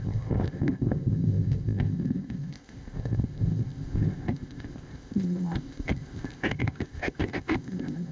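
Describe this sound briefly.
Underwater sound picked up through a diving camera's housing: a low churning rumble of water moving around the swimming diver, with many scattered sharp clicks. It dips briefly quieter late on.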